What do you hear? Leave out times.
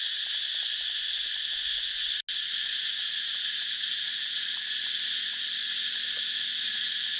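Steady, loud, high-pitched chorus of insects, unchanging throughout.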